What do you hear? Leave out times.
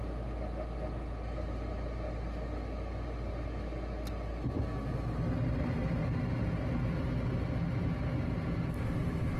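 Gas furnace starting a heating cycle.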